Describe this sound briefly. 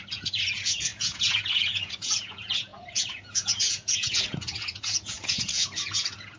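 A colony of caged small parrots chattering and squawking together in a dense, continuous din of overlapping calls, with a faint steady hum underneath.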